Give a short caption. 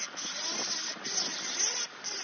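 Handheld rotary grinding tool cutting into a two-stroke motorcycle cylinder to open an added intake port.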